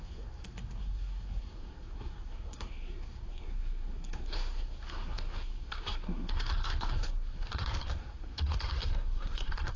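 Typing on a computer keyboard: scattered light key clicks that come thicker in the second half, with a low rumble underneath.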